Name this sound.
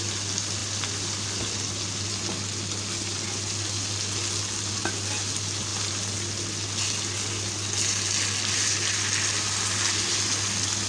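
frying food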